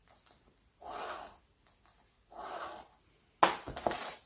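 Three soft swishes about a second and a half apart, then a sharp click about three and a half seconds in, followed by brief rustling, as an empty pen used for scoring a fold is set down on a cutting mat.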